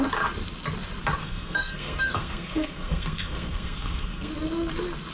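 Pieces of meat sizzling in a tabletop electric grill pot, a steady frying hiss with occasional clicks of chopsticks and tableware.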